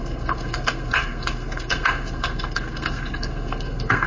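Hot cooking oil in a frying pan crackling and popping as butter melts into it: irregular sharp pops over a low steady hiss, a couple of louder pops about one and two seconds in.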